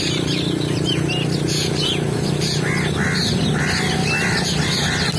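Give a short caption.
Several birds calling.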